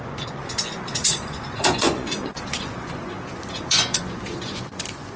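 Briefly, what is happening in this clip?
Metal clinking and rattling from a lifting chain and the steel hooks of lifting straps being handled, with scattered knocks.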